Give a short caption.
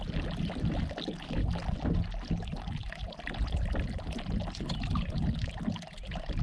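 Lake water lapping against a drifting bass boat's hull, with low wind rumble and a few sharp knocks on the boat.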